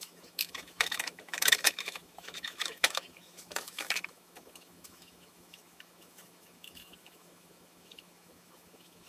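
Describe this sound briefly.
Handling noises from working on a small kids' electric scooter and its battery.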